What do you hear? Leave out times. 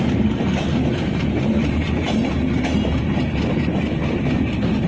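Bangladesh Railway intercity passenger coaches of a departing express rolling past, wheels clacking over the rail joints.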